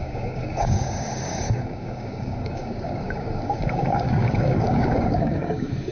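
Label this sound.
scuba bubbles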